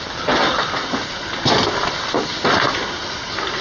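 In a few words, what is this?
footsteps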